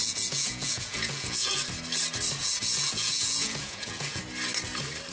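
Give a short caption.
A hand rubbing ghee around the inside of an aluminium pot, greasing it for cake batter.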